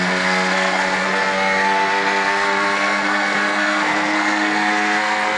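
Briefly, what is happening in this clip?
Holden HQ race car's six-cylinder engine heard from inside the cabin, running hard at high revs.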